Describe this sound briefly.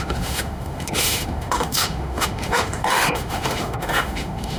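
A plastic spoon scraping and tapping against a disposable takeout food container while eating, in scattered short clicks and scrapes over a steady low room hum.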